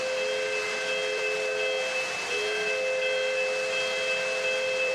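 Lionel O-gauge model locomotive's sound system blowing a chord steam whistle in two long blasts, the second starting about two and a half seconds in, over the steady rumble of the train running on the track.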